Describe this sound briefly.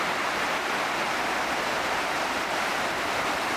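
Flood-swollen stream after a night thunderstorm: muddy floodwater rushing and churning through standing waves and rapids in a loud, steady torrent.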